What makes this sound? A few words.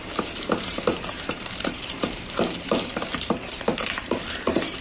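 batter mixing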